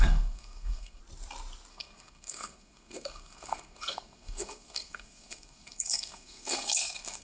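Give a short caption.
Slime being squeezed and kneaded by hand: scattered wet squishes with small clicks and pops, irregular and quiet.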